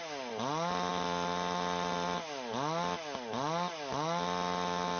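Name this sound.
chainsaw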